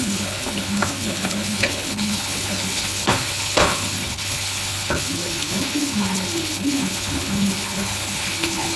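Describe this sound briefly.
Sliced brown and white button mushrooms sizzling in a hot non-stick frying pan and being stirred with a wooden spatula.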